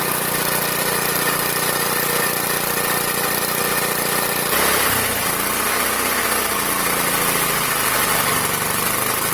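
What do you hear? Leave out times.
Small single-cylinder engine of a reel lawn mower running on hydrogen fed through a hose into its air intake.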